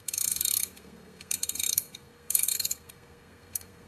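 TONE 1/2-inch drive ratchet handle worked back and forth, its pawl clicking in three quick runs of about half a second each. The ratchet sounds clear, a sign that the mechanism turns freely and works well.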